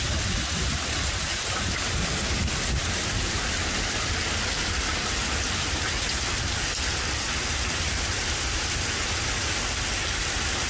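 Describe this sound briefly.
Heavy rain pouring down steadily, with thunder.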